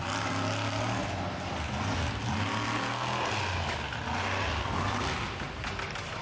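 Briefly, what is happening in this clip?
Mega truck's engine revving hard, its pitch rising and falling again and again as the truck spins and slides through the dirt.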